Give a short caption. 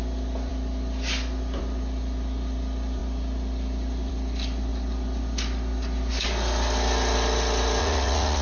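California Air Tools 5510SE quiet air compressor running with a steady hum inside a sound-insulating plywood box.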